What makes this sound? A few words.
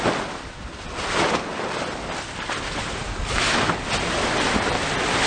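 wind and water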